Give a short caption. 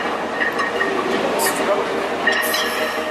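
Busy weight-room noise during a heavy barbell back squat set: steady background clamour with voices and a few short sharp knocks or clanks scattered through.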